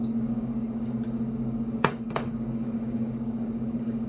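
Steady low electrical hum from a kitchen appliance, with two quick clicks close together about two seconds in.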